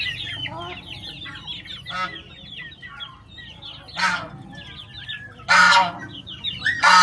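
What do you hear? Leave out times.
A flock of chickens clucking steadily.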